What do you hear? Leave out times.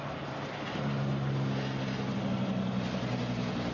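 Car transport truck's diesel engine running steadily as it drives by, with road and tyre noise.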